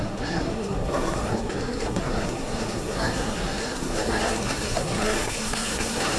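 Bicycle freewheel hub ticking as the rider coasts, over a steady rumble of wind and road noise.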